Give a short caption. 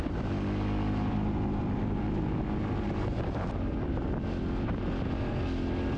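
CFMOTO CForce quad's engine running steadily while riding, its pitch rising and falling as the throttle changes.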